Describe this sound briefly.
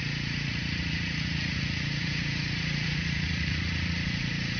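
An engine running steadily off to one side: a low, even hum with a steady hiss over it.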